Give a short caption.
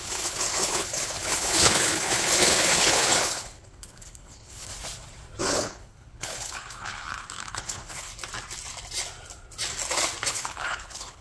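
Packaging crinkling and rustling as a diecast model crane's carrier frame is unwrapped and lifted from its box.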